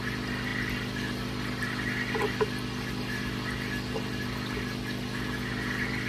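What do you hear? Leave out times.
Small aquarium's hang-on-back filter (AT-301F) running.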